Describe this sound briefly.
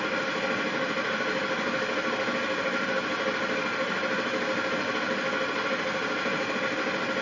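Ford 5.4-litre three-valve V8 cranking steadily on the starter at about 195 rpm, accelerator held to the floor, for a relative compression test; it does not fire. The even cranking cadence suggests no serious mechanical problem.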